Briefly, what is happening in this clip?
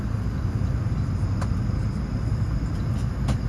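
Steady low rumble inside a parked airliner's cabin, the air-conditioning and aircraft systems running while it waits at the gate.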